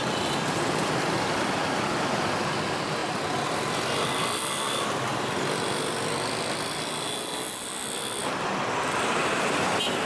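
Dense road traffic passing close by: motorcycle and car engines, with a bus going past.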